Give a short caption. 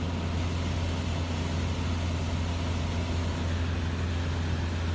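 Cessna 150's Continental O-200 four-cylinder engine and propeller in cruise flight, heard inside the cabin as a loud, steady low drone.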